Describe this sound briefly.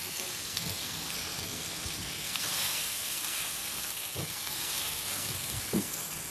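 Julienned ginger sizzling in hot oil in a wok, with a steady hiss. It is stirred with a spatula that knocks against the pan every so often.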